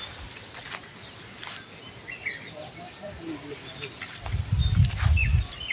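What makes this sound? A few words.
birds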